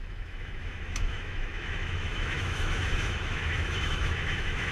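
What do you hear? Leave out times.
Wind rushing over an action camera's microphone during a fast mountain-bike descent on a dry dirt trail, over a steady low rumble from the tyres and bike.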